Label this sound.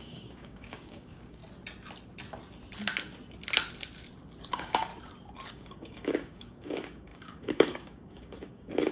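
chewing pork rinds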